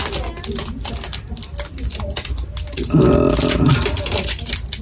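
Irregular quick light clicks and taps from long fingernails knocking on nail products and tools during a manicure, with a short spoken 'uh' about two and a half seconds in.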